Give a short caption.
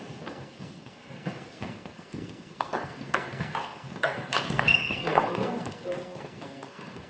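Table tennis balls clicking off rackets and tables in a rally, an irregular run of sharp ticks, with people talking in the background.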